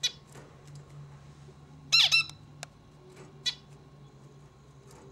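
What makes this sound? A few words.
zebra finch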